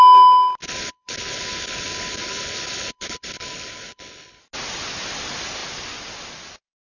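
A TV test-pattern beep: one steady high tone for about a second. Then TV static hiss, breaking off in short gaps and fading once before it comes back, as a glitch-effect outro sound.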